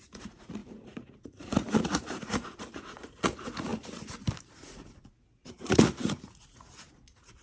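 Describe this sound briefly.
A taped cardboard shipping box being handled and torn open, with irregular bursts of tearing, scraping and knocks.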